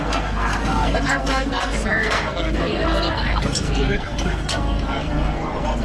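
Several people talking in the background over a steady low rumble.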